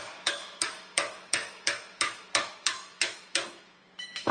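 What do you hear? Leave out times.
Hammer striking a screwdriver set against the hinge rivets of a rusty steel toolbox tray, to knock the hinge arms off.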